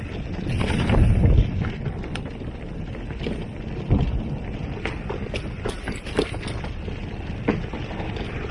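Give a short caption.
Mountain bike riding down a rough dirt trail: tyres rolling over dirt, leaves and rocks, with knocks and rattles from the bike over bumps and wind rumbling on the microphone.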